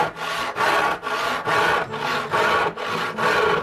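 Stanley SharpTooth handsaw crosscutting a wooden board, its teeth cutting through the wood in steady back-and-forth strokes, about two a second.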